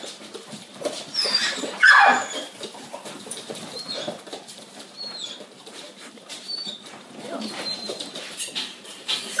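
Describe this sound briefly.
Puppies at play, yipping and whining in short high squeaks.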